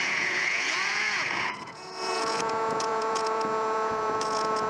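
Electric motor of a Sakura D4 RC drift car whining, its pitch rising and falling with the throttle, then dropping away about two seconds in. It is followed by a steady electric whine held at one pitch while the car sits still against the wall.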